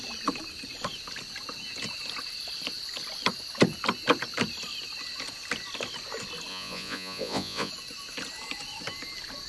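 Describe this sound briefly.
Wooden paddle dipping, splashing and dripping beside a dugout canoe, with irregular sharp knocks and drips. A steady high-pitched drone runs underneath.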